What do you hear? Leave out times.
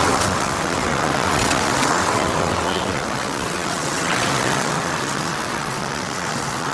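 Street traffic.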